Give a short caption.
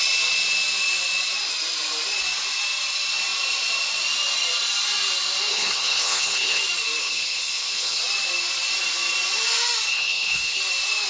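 Blade 120 SR micro RC helicopter in flight: a steady high-pitched whine from its electric motors and spinning rotor, the pitch wavering slightly as the throttle changes.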